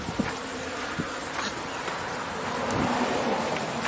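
Footsteps and rustling of brush close to a body-worn camera as the wearer walks through bushes, with a buzz that swells about three seconds in.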